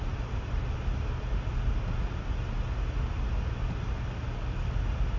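Steady background noise, a low rumble with a hiss above it, with a faint click about four and a half seconds in.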